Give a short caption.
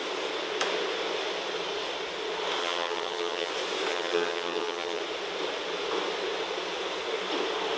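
Steady background hiss of room noise picked up by a phone microphone, with a few faint clicks.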